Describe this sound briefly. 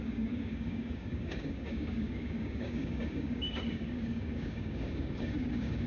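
Express train's passenger coaches passing close by at speed: a steady rumble of wheels on the rails with a light clickety-clack over the rail joints.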